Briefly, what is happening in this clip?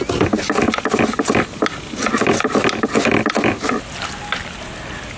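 Kitchen knife slicing red onion on a wooden chopping board.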